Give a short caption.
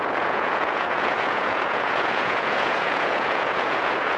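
Steady rush of wind on the microphone of a land yacht sailing fast across a dry lake bed, with the rolling of its wheels on the hard surface mixed in.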